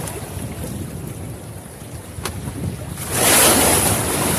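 Sea waves splashing, with wind buffeting the microphone; a bigger wave crashes a little over three seconds in.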